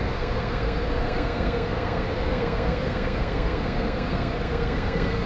Walking in the station platform
Sony PCM D50+ Soundman OKM II